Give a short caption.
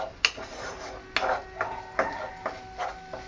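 Wooden spatula stirring and scraping a thick onion-tomato masala paste in a nonstick kadai, with irregular knocks against the pan and a light sizzle as the paste fries down in oil.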